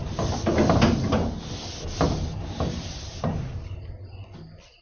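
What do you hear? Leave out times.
Whiteboard duster rubbing across a whiteboard in repeated back-and-forth strokes, wiping the board clean.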